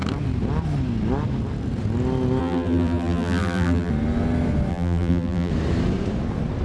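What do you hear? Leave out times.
Motorcycles riding in a group through traffic: engines revving up and dropping back in pitch several times, over a steady engine and wind rumble at a helmet-mounted camera.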